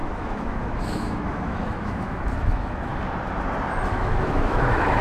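Car idling with its air conditioning running: a steady low rumble under a rushing noise that swells near the end.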